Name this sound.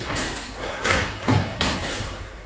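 thuds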